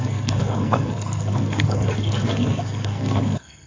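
Water trickling and splashing against a moving kayak's hull, over a steady low hum; the sound cuts off abruptly about three and a half seconds in.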